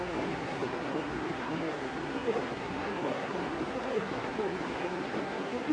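Shallow river current running steadily, an even rushing of flowing water.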